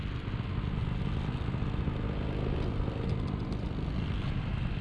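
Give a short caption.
Tandem paramotor's engine and propeller running steadily in flight, a continuous low drone.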